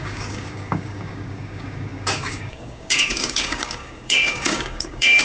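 Metal tongs stirring and knocking burning charcoal lumps in a kettle barbecue grill: a quick series of short clinks and scrapes in the second half, after a faint low hum and a couple of soft knocks.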